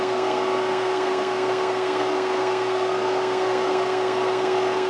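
Steady whir of running bench test equipment's cooling fans, with a constant hum tone under it.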